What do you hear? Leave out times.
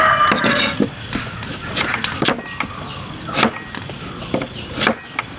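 Steel cleaver chopping carrot on a wooden cutting board.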